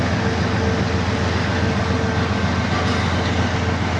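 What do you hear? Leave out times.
Narrow-gauge diesel-electric freight locomotives running steadily as they haul a long train: a deep engine drone with a steady whine over it.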